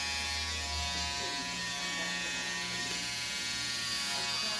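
Corded electric hair clippers buzzing steadily as they are run over a closely shaved scalp.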